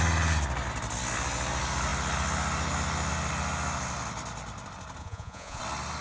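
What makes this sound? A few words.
paramotor engine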